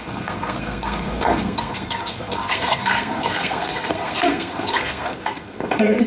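A wooden spoon stirring boiling jaggery syrup in a pan, with irregular scrapes and knocks of the spoon against the pan.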